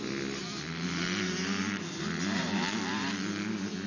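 85cc two-stroke motocross bike engine revving hard, its pitch climbing and dropping several times as the rider works the throttle.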